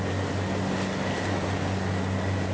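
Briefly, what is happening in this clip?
Steady, loud mechanical drone with a low hum under an even rush of noise, the running noise of machinery in a commercial kitchen.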